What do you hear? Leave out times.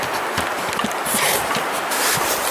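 A person blowing long breaths into a tinder bundle of birch bark and lichen around a glowing ember of tinder fungus, to fan it into flame.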